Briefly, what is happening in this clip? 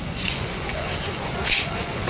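Clicks and light taps of a plastic spring clamp being fitted onto a two-part plaster mould.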